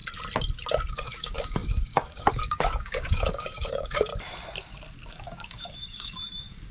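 Water dripping and splashing with quick small knocks for about five seconds, then quieter.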